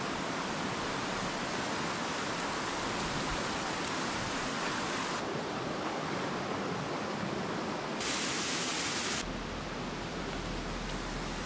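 Shallow rocky stream rushing steadily over stones. The water sound changes abruptly a few times, and is louder and hissier for about a second roughly two-thirds of the way through.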